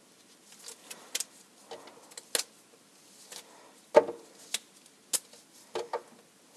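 Rubber bands being pulled off a wet, dyed fabric bundle: a run of short, sharp snaps and clicks about once a second, the loudest about four seconds in.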